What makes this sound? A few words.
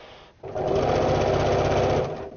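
sewing machine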